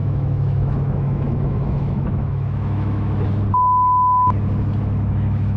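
Fishing boat's engine running with a steady low drone. About three and a half seconds in, a loud single censor bleep lasting under a second blots out the audio, covering a swear word. The sound cuts off suddenly near the end.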